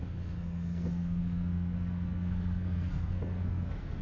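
A steady low motor hum that grows slightly louder, then dips near the end.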